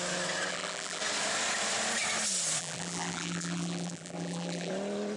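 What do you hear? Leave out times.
Rally car engine at high revs on a gravel stage.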